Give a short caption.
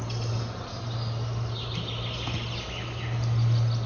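Forest ambience of songbirds chirping.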